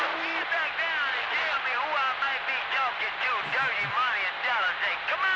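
CB radio receiver hissing with band static, with many faint, garbled distant voices warbling in and out through it, as the operator listens for a reply that does not come through. A sharp click sounds at the start as the transmitter unkeys.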